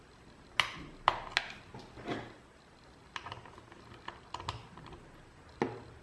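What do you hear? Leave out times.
Ratcheting torque wrench clicking as it tightens the clamp bolts of a water-filter module's end cap to 5 newton metres: sharp clicks in short, irregular runs with brief pauses between them.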